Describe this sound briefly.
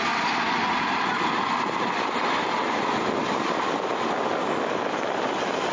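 Heavy diesel earthmoving machines, a Shantui crawler bulldozer and a Matador wheel loader, running steadily under load with a dense mechanical clatter.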